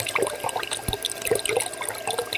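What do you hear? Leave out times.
Water pouring from a small pump's outlet pipe and splashing steadily into a muddy puddle.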